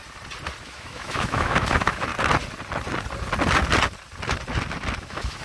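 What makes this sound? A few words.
wind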